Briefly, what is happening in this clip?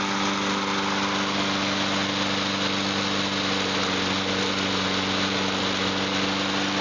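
Honda four-stroke engine on a Yard Man self-propelled mulching lawn mower running steadily.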